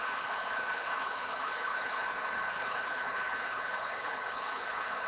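Heat gun blowing steadily, a constant rush of air with a thin steady whine on top. It is heating a CRT's bonded safety glass to soften the decaying PVA layer so the glass comes free.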